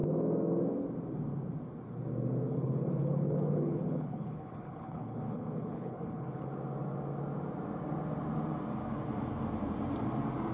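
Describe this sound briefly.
Car engine running close by.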